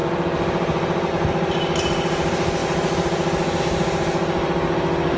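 Seamless PVC window-frame welding machine running with a steady hum. A hiss starts about two seconds in and stops a couple of seconds later.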